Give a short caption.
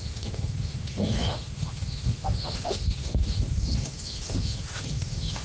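Young puppies eating from a shared bowl: faint lapping and smacking with scattered small clicks, over faint, steadily repeating high chirps.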